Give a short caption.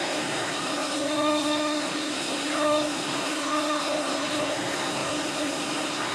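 Router spindle of a CAMaster Stinger CNC machine running steadily with a whine as a half-inch two-flute end mill cuts into wood.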